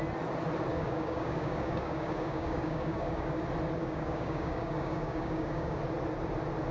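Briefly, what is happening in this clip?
Steady mechanical drone of a large container ship's machinery heard on deck: a low rumble with a constant hum over it.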